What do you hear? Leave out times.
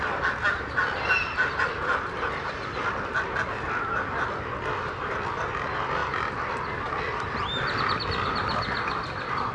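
Chorus of many nesting birds calling at once in a rookery colony.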